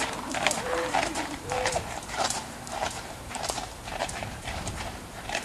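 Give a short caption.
Hoofbeats of a Tennessee walking horse walking on gravel, a steady run of clip-clops.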